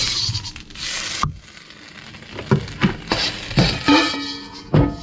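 Beef strips and vegetables sizzling in a hot wok, the sizzle stopping abruptly after about a second and a half. Then a few sharp knocks of a spatula against the wok, one ringing briefly.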